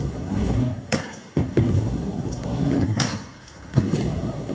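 Skateboard riding a mini ramp: the wheels rumble steadily as the board rolls to and fro, with several sharp clacks as the board meets the coping at the top of each wall.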